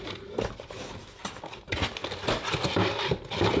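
Cardboard box packaging being handled: faint rustling and scraping as the cardboard insert is lifted and shifted, with a few sharp taps and knocks in the second half.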